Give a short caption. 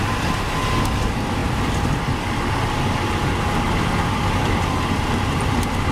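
Cessna 172's piston engine and propeller running steadily as the plane rolls along the runway after landing, heard from inside the cockpit.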